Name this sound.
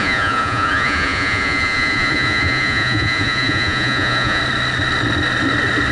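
motorcycle engine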